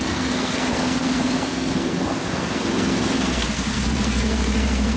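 Aprilia RSV4 sport bike's V4 engine running steadily at low speed, getting a little louder near the end.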